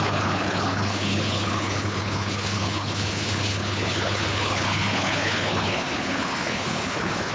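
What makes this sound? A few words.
traffic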